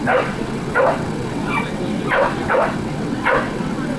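A boxer dog barking, about five short barks at irregular intervals.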